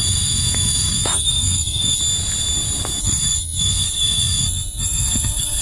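Steady high-pitched chorus of forest insects, several shrill tones held at once without a break, with a few faint short ticks near the ground.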